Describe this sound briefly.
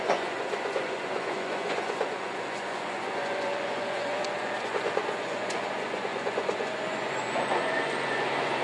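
JR Shikoku N2000-series diesel multiple unit heard from the front of the cab as it accelerates.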